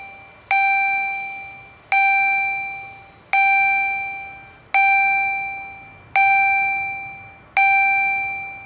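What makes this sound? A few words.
level crossing bell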